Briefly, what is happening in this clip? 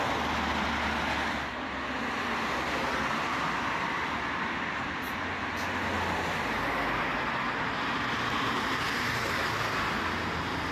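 Road traffic noise.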